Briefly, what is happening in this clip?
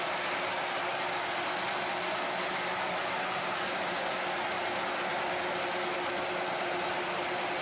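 Kubota DC-108X rice combine harvester running steadily while cutting and threshing rice: its Kubota 3800 diesel engine under working load together with the harvesting machinery, loud and unbroken.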